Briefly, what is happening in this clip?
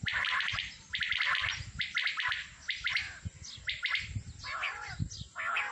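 Many male quail calling at once, their short repeated calls overlapping into a continuous chorus.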